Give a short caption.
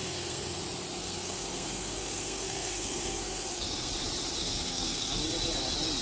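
Compressed-air spray gun hissing steadily while spraying black paint onto a motorcycle side panel.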